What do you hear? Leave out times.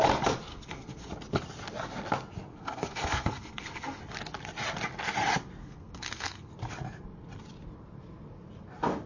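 A cardboard trading-card blaster box being torn open by hand and its foil packs pulled out: irregular rips, crinkles and rustles.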